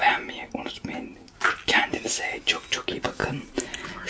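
Whispered speech from a man and a woman talking in turn.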